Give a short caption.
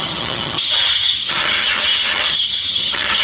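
Harrison lathe running with a steady high whine while a hole is tapped in the chucked part.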